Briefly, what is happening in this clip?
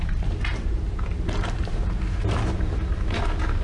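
Footsteps on a rough, wet tunnel floor.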